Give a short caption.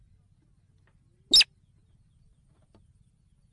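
Slaty-breasted rail (sintar) lure-call recording: three loud, sharp, high calls.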